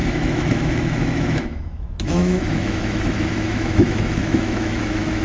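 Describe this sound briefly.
Electric mixer-grinder (mixie) running, blending a cooked lentil-and-vegetable mixture into a smooth paste.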